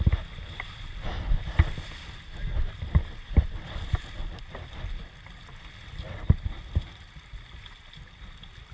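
Shallow creek water rushing, with irregular low thumps of wind buffeting the microphone and splashes as a person wades through the current. The thumps and splashes are busiest in the first half and die down near the end.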